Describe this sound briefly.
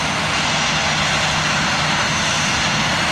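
Jet engines of a Ryanair Boeing 737 at taxi power as it rolls past close by: a steady whine over a continuous rushing noise.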